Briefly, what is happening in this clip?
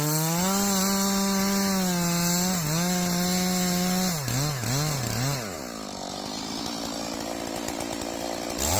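Stihl MS461 two-stroke chainsaw at full throttle bucking green fir, its pitch dipping again and again as the chain loads up in the wood.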